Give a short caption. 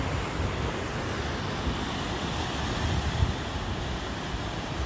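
Steady rush of a waterfall pouring down rock ledges, with wind buffeting the microphone.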